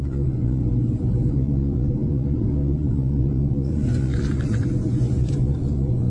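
Steady low rumble of blizzard wind buffeting the microphone.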